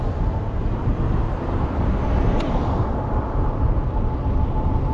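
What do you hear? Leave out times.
Vehicle noise: a steady low rumble.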